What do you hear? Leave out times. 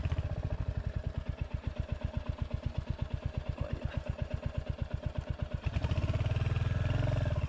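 Royal Enfield Hunter 350's single-cylinder engine running steadily as the bike is ridden along a sandy trail, its exhaust pulses regular throughout.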